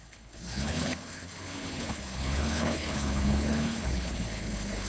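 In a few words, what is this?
jeep engine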